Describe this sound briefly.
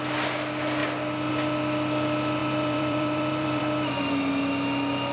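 Flatbed tow truck running with a steady mechanical whine.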